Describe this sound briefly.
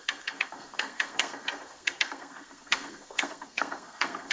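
Chalk tapping and scraping on a blackboard as a figure is drawn.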